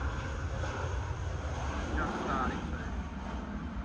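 Jet engines of an Airbus A320-family airliner at takeoff power during the takeoff roll, a steady, loud rumble and roar. A few brief falling voice-like sounds are heard about two seconds in.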